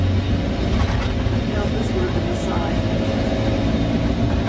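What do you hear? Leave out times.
Bus engine and road noise heard from inside the cabin while driving: a steady low drone with scattered knocks and rattles.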